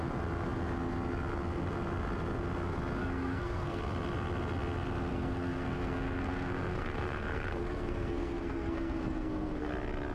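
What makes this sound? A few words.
motorcycle engine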